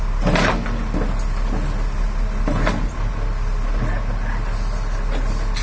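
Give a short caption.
JCB 3DX backhoe loader's diesel engine running steadily as the backhoe digs. A few sharp knocks and scrapes of the bucket against rocky soil come through.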